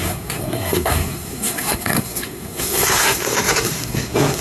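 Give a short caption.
Handling noise close to a phone's microphone: rustling and scattered knocks and taps as toiletry items and the phone itself are picked up and moved.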